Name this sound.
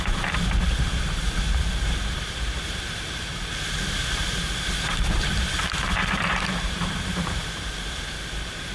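wind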